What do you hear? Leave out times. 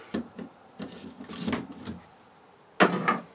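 Handling noises at a bench vise: a few knocks and rattles.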